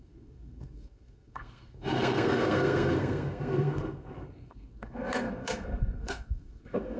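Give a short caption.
Mini neodymium magnet balls clicking and snapping together as slabs of them are handled, pulled apart and joined; sharp clicks come irregularly.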